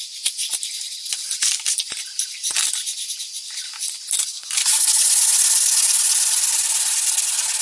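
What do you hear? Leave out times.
Light clicks, taps and rubs of small knife parts being handled on a work mat.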